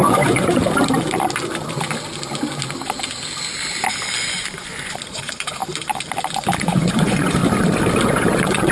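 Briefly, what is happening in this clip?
Scuba diver's exhaled air bubbling out of the regulator, heard underwater.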